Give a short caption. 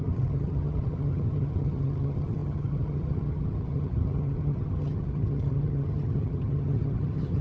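Cummins ISL9 diesel engine of a 2010 NABI 40-SFW transit bus, heard from inside the bus, running with a steady low drone, with a few brief clicks or rattles.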